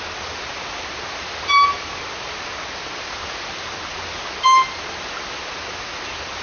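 Violin playing two short, single high notes about three seconds apart, imitating the call of a pygmy wren-babbler.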